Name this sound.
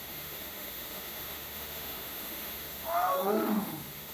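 tiger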